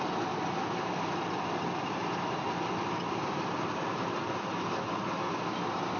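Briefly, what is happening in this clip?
Belt-driven rice milling machine, powered by an electric motor, running steadily while it separates the husk and chaff from the rice: a constant, even mechanical noise that does not change.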